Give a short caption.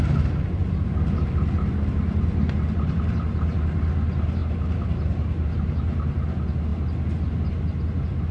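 Diesel-electric locomotive running light at low speed.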